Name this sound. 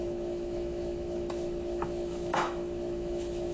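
kitchen handling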